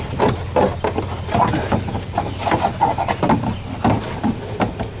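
Rubbery headlight-bulb access cap being fitted back into the plastic fender liner and twisted to lock, with irregular light clicks and rubbing.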